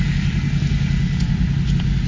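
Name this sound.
street traffic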